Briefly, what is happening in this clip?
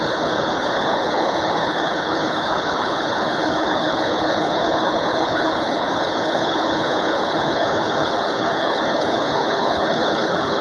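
Steady road and engine noise inside the cabin of a moving vehicle, with a faint steady hum in it.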